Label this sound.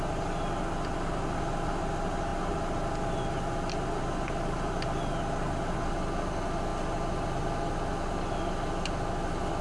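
car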